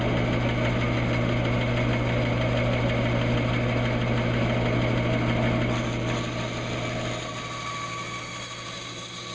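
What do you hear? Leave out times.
Bandsaw running with a steady motor hum while its blade cuts through basswood.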